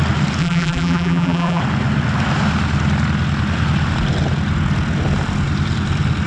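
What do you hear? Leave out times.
Nine-cylinder Pratt & Whitney R-1340 radial engines of several Harvard (T-6 Texan) trainers running at low power as the aircraft taxi past, with a propeller whirr over the engine note.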